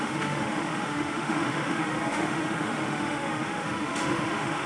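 A metal ladle stirring chicken in an aluminium wok, giving a few light clinks against the pan, over a steady background hum and hiss.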